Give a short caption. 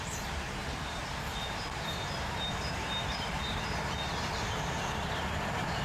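Birds chirping.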